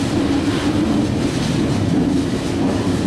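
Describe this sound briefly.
Tank cars of a freight oil train rolling steadily past: a continuous rumble of steel wheels on rail with clickety-clack over the rail joints.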